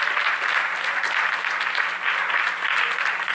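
A congregation applauding, faint and even throughout.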